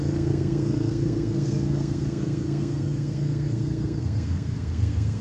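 A motor engine running with a steady low hum that drops away about four seconds in.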